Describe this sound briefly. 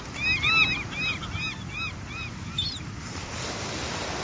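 Gulls calling in runs of short, arching cries.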